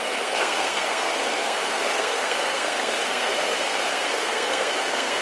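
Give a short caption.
Steady rush of a forest stream flowing over rocks.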